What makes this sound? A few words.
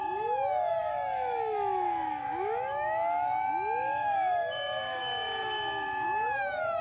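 siren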